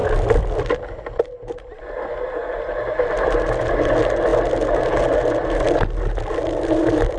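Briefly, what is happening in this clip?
Wind rush and tyre rumble of a mountain bike riding a dirt trail, picked up by a camera clamped on the front fork, steady with brief dips a few times.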